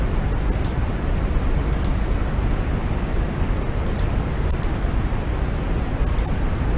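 Computer mouse button clicked five times at uneven intervals, each click a quick pair of sharp ticks from press and release, over a faint quiet background.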